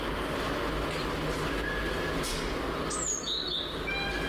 Шумы улицы. Голос взрослых и детей. Пение птиц и шаги по асфальту
9 March 2019, ~12:00